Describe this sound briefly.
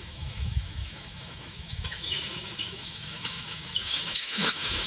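Baby monkey crying in short high-pitched squeals while being handled roughly by an adult.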